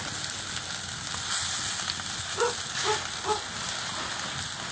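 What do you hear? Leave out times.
Open wood fire crackling under a wok of nettle leaves that sizzle in the heat: a steady hiss with scattered sharp pops.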